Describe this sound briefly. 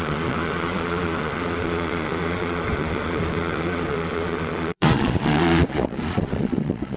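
A vehicle engine running steadily, with wind on the microphone.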